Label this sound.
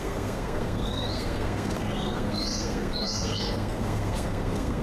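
bird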